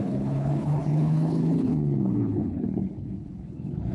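BMW rally car's engine revving hard under acceleration, its pitch climbing and dropping with the gear changes; another rising rev near the end.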